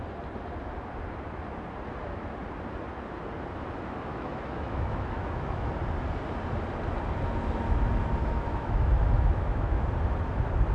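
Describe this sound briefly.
Steady noise at a railway station.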